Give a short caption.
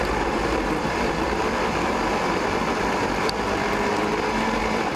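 Sport Mod dirt-track race car engine running hard at racing speed, heard from inside the cockpit. The revs rise and fall continuously, with steady road and wind noise underneath.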